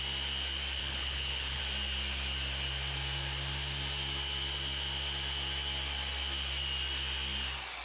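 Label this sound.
car polisher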